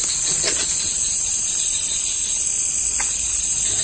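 Steady high-pitched chorus of crickets and other night insects, with a couple of faint soft knocks.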